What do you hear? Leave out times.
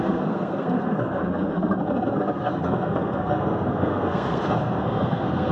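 Automatic tunnel car wash heard from inside the car's cabin: a steady rush of water spray and foam on the glass and body, with soft-cloth brushes scrubbing across the windshield.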